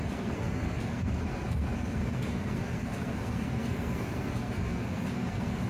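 Edinburgh tram (CAF Urbos 3) heard from inside the passenger car: a steady low rumble, with two short thumps a little over a second in.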